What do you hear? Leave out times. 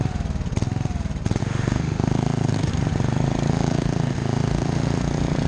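A go bike's small single-cylinder engine running on the road, with wind noise on the microphone.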